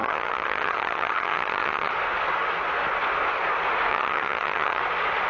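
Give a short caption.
Steady rushing noise of water streaming past a submerged submarine's hull.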